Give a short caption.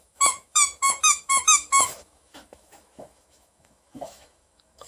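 Squeaker inside a plush raccoon dog toy squeezed by hand.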